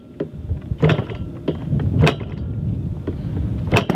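A 38cc two-stroke gas engine on a large RC airplane being turned over after a shot of fuel in the carburetor, firing in single sharp pops every half second to a second. A low churning sound grows beneath the pops as the engine comes close to starting.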